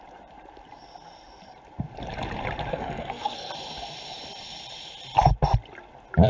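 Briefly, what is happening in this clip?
Scuba diver breathing through a regulator underwater.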